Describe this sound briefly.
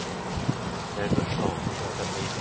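Wind on the microphone, a steady rushing noise, with faint low voices in the background.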